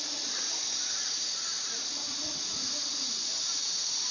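Steady high-pitched insect chorus, with faint distant human voices underneath and a short click right at the start.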